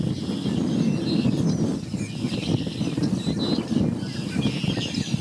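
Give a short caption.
Several birds calling at once: a busy mix of high, short chirps and twittering calls, over a steady low rumble.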